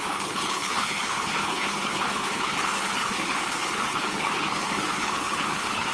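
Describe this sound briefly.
Diesel engine of a Ford tractor fitted with crawler tracks, running steadily under load while pulling a rotary tiller through wet mud, together with a steady noise of the tiller and tracks working the paddy.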